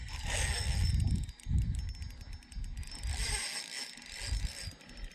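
Fishing reel drag clicking rapidly as a hooked fish pulls line off the spool, in two runs: about half a second in and again around three and a half seconds in.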